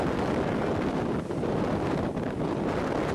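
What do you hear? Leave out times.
Hurricane wind gusting and buffeting the microphone: a loud, steady rush with a rumbling low end that swells and dips from gust to gust.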